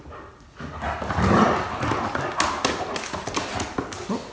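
Great Danes' paws and nails scuffling and clicking on a hard floor as they chase and wrestle, with a run of sharp clicks in the middle.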